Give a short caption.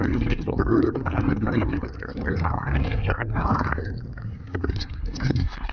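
Small stream's flowing water heard underwater through a GoPro housing.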